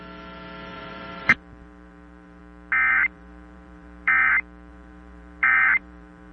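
Emergency Alert System end-of-message data bursts: three short, identical buzzy data tones, about 1.3 s apart, that close the alert. Before them, faint radio hiss cuts off with a click, and a steady low hum runs under them.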